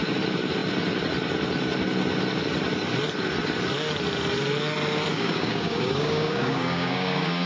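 Snowmobile engine running loud, its pitch wavering as it is revved, then climbing steadily in the last few seconds as the sled pulls away.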